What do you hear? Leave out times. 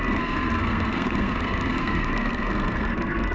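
Triumph Bonneville's parallel-twin engine running steadily at road speed, under a constant rush of wind. The engine note drifts a little higher and lower as the throttle changes.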